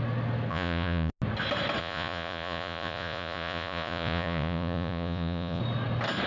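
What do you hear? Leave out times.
Construction-site noise: a machine engine running steadily at a low hum, with scattered knocks and clatter over a general din.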